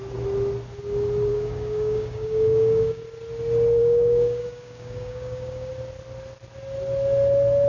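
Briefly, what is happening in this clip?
Sine-wave test sweep played through an exciter driving an MDF speaker cabinet: one faint, steady tone slowly rising in pitch, from about 320 Hz to about 550 Hz. It swells louder several times from around 400 Hz up, where the cabinet panels resonate, which the owner takes for the MDF's natural resonance.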